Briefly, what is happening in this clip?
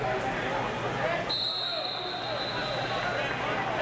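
Many overlapping voices in a large gym, with two steady, high-pitched whistle blasts.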